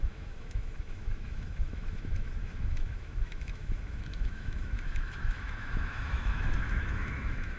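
Wind buffeting the camera microphone and a low rumble while riding a bicycle along a paved path. A passing car on the road alongside swells louder in the second half.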